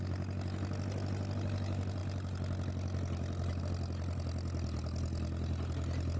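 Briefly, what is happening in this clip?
Old Case loader tractor's engine running steadily at an even speed.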